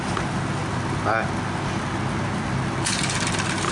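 Handling noise from a carbon fishing rod and its metal line guides: a quick rattle of clicks about three seconds in, over a steady low hum.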